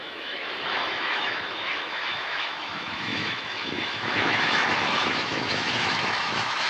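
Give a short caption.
Twin-engine jet airliner (an Airbus A330) landing: the turbofans' whine builds to its loudest as it goes by and touches down, with a high fan tone falling in pitch as it passes, and a low rumble swells after touchdown. After a sudden cut, another jet airliner (a Boeing 777) whines steadily on approach.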